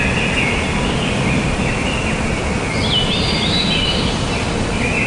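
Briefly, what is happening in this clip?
Several birds chirping and twittering over each other, many short quick notes, over a steady low outdoor background rumble.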